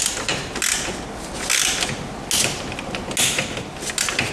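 Hand ratchet and socket clicking in short strokes as a small bracket bolt is snugged up to a light torque, with a few sharp metal clicks and knocks about once a second.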